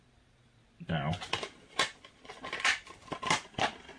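Plastic DVD cases being handled, giving a handful of sharp clicks and snaps in the last two seconds, the loudest near the middle of them.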